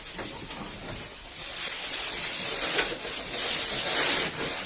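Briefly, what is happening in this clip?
Dry hay rustling and crackling as it is pushed by the armful into wooden rabbit hutches.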